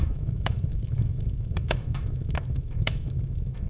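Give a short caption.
Wood fire burning.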